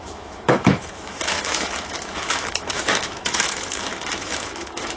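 Two sharp knocks about a second in, then a clear plastic bag crinkling and rustling as it is handled.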